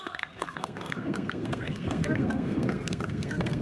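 Sideline sound of a football match: distant players' shouts and calls across the pitch, with scattered sharp clicks, over a rumbling noise on the microphone that grows from about one and a half seconds in.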